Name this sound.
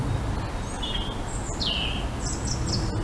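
bird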